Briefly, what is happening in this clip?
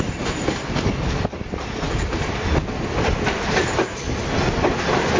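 Passenger train running along the line, heard from on board through an open window: steady rolling rumble with wheels clacking irregularly over the rail joints.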